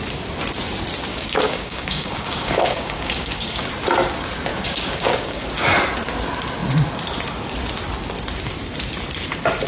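Slow footsteps over charred debris on a burnt floor, a few steps about a second apart, pausing in the middle and resuming near the end, over a faint steady hiss.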